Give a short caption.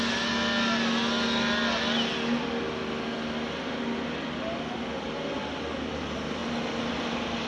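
Caterpillar hydraulic excavator working, its engine and hydraulics giving a steady hum.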